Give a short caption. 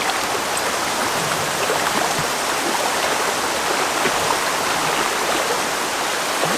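Steady rushing of a stream's running water, an even hiss with no break.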